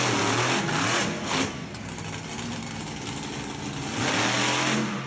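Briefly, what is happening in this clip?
Monster truck engine revving hard again and again.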